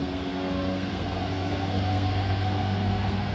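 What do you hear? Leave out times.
Seibu 6000 series electric train running under power.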